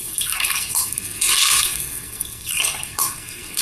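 Water poured from a tumbler into an aluminium pressure cooker pot onto soaked chana dal and sago, landing in several separate splashes.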